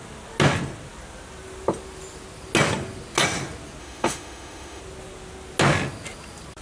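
A heavy cleaver chopping down onto a wooden chopping board: seven sharp chops at an uneven pace, two of them lighter, some followed by a faint ring.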